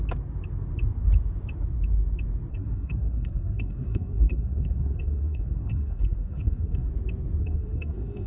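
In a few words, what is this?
car interior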